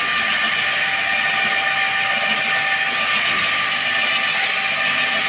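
Electric 220 V hose reel's motor running steadily as it winds the spray hose onto its drum, a constant hum with a few fixed tones.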